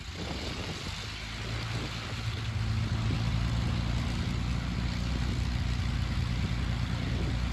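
Avro Lancaster bomber's piston engine starting up: the sound builds over the first few seconds, then settles into a steady, loud running note.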